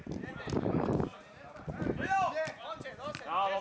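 Football training on an artificial-turf pitch: a ball being kicked several times with sharp thuds, among players' running steps, with men shouting short calls from about two seconds in. A dense rush of noise fills the first second or so.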